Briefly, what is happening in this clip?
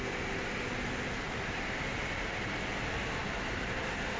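Steady outdoor ambient noise, a low rumble and hiss with no distinct events.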